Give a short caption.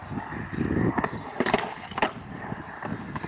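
Skateboard wheels rolling and carving on concrete, broken by several sharp clacks of the board and trucks striking the concrete.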